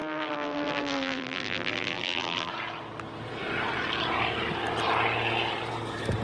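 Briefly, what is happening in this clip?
Edge 540 aerobatic monoplane's six-cylinder Lycoming engine and propeller droning in flight.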